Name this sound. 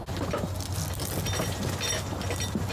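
handling noise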